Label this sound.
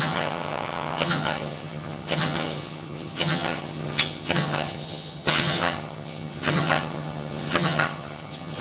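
punch press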